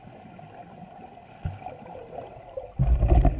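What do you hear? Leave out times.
Underwater noise picked up through a waterproof camera housing on a speargun: irregular muffled thuds, knocks and sharp clicks as the gun and camera are moved and handled in the water, over a faint water hiss.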